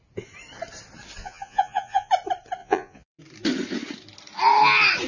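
A person giggling in a quick run of high-pitched bursts, about seven a second. After a short break, a louder burst of voice follows near the end.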